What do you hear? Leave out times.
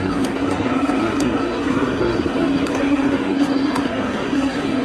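Model train freight cars rolling past on three-rail O-gauge track: a steady rumble of metal wheels on the rails, with occasional sharp clicks.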